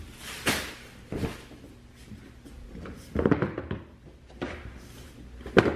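Handling noise from a cardboard shoebox and a shopping bag: several sharp knocks and thuds with light rustling, a cluster of them about three and a half seconds in and the loudest near the end.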